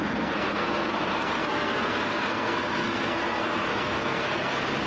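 Cummins L10 inline-six diesel in a 1986 International dump truck, idling steadily with the ignition key off. It keeps running because the fuel shutoff solenoid is held open by its thumb-screw override.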